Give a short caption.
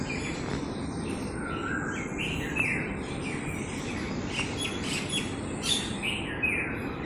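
Common mynah calling.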